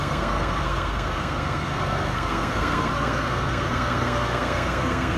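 A heavy vehicle's engine running steadily at low speed, heard from inside the cabin.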